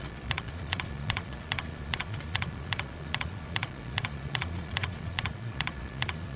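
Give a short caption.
Typing on a computer keyboard.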